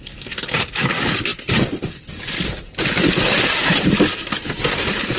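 Cardboard shipping box being torn open and its contents handled: tearing, crinkling and scraping of cardboard and packaging, densest in the second half.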